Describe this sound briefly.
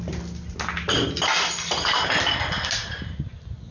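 Thin sheet ice over shallow water being broken up.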